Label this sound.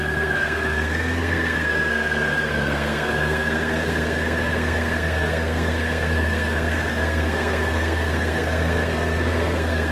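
motorcycle engine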